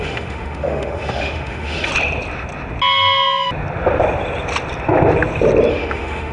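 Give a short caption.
Water sloshing and gurgling against a kayak hull.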